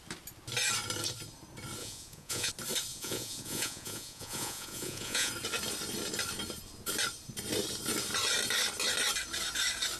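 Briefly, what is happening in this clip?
Metal spoon scraping and clinking against an aluminium kadai while stirring spices roasting in the dry pan.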